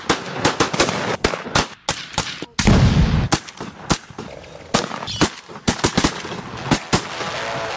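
Rapid string of shotgun shots, several a second and overlapping, with a louder, deeper blast about two and a half seconds in.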